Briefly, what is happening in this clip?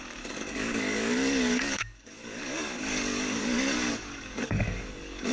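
Off-road dirt bike engine revving up and dropping back over and over as it is ridden along a trail, with a few sharp knocks and clatter from the bike over rough ground.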